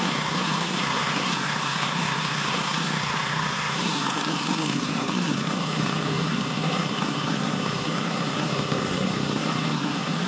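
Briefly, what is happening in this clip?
Gas-engine pressure washer running while its wand sprays.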